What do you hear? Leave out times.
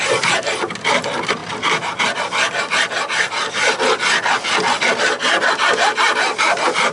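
A hand rasp stroked quickly and repeatedly along a wooden guitar neck, scraping wood to round the neck over.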